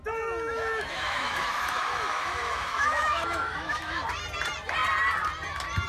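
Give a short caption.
A crowd of girls cheering and shouting together in high voices, breaking off sharply a few times and starting again.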